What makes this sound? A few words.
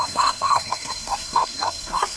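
animal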